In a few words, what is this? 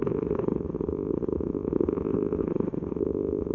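cat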